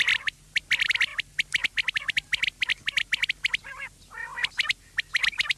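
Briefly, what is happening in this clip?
Recorded game bird calls.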